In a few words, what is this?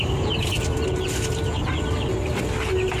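chicken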